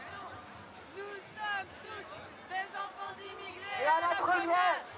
Soundscapes > Urban
Manifestation in Brussels / Nous sommes toustes des enfants d'immigre.e.s
13 th of February 2025, Brussels : national manifestation / demonstration for public services and purchasing power 13 février 2025, Bruxelles : manifestation / grève nationale pour les services publics et le pouvoir d'achat Recorded with Microphone = Sanken CMS-50 (MS) decoded in STEREO Recorder = Sound Devices MixPre 3 I REF = 25_02_13_13_18
antifascist, brussels, demonstration, general, manifestation, streets, strike, voices